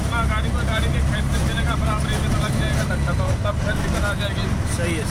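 Auto-rickshaw engine running steadily under way, a continuous low drone heard from inside the open cab, with road and traffic noise around it.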